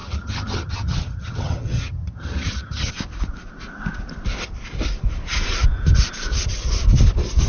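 A bare hand rubbing and wiping over dusty, gritty car window glass in many quick scratchy strokes, with a few low thumps near the end.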